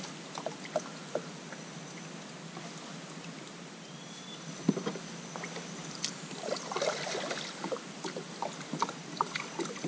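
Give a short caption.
Hunter 285 fishing kayak being paddled: paddle blades splash and drip, with many scattered clicks and knocks.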